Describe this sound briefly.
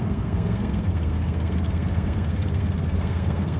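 1955 Ford Fairlane's engine and exhaust droning steadily at cruising speed, heard from inside the cabin with road noise.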